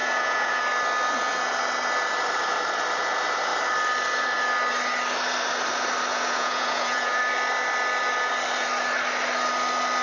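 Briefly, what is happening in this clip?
Hot-air paint stripper (heat gun) blowing steadily, a rushing fan noise with a steady whine, as it shrinks heat-shrink tubing over a wiring loom.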